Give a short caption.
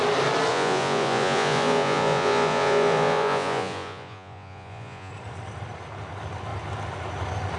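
Drag race cars doing burnouts.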